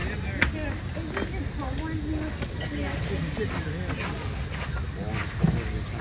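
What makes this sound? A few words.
baseball game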